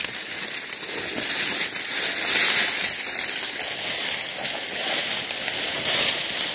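Leaves, twigs and brush crackling and rustling as someone walks and pushes through dense undergrowth.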